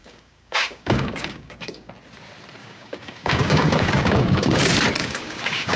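Thuds and banging on a wooden door: a couple of sharp knocks early, a dense stretch of banging and rattling about three seconds in that lasts over a second, and one more thud near the end as the door comes open.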